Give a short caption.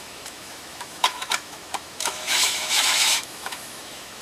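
Sheet-metal parts of an HVAC evaporator coil clattering and scraping as they are handled.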